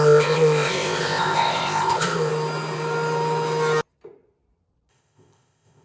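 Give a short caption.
DeWalt benchtop thickness planer's motor and cutterhead running with a steady whine, cutting off suddenly.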